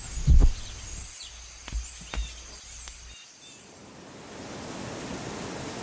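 A dull thump just under half a second in and two lighter taps a second later, then a steady outdoor background hiss with faint chirps.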